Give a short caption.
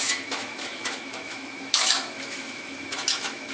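A steel bowl and a spoon knock and scrape against a large aluminium cooking pot as parboiled rice is tipped in and spread in a layer. The clinks come at irregular intervals, with a few longer scrapes in the later part, over a steady background hum.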